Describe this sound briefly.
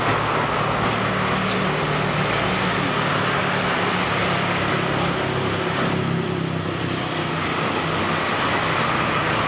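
Continuous road traffic noise from passing motor vehicles.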